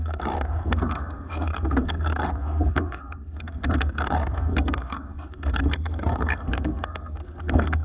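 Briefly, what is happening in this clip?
Single racing scull being rowed hard.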